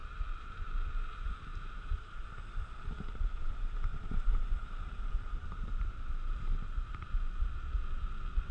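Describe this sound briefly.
Mountain bike rolling fast down an asphalt road: wind buffets the camera's microphone with a continuous low rumble and frequent thumps, over a steady high hum from the rolling bike.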